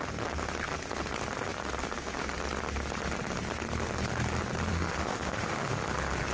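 Steady rain falling on grass, trees and a wet concrete lane, an even hiss dotted with many separate drop ticks, over a low rumble.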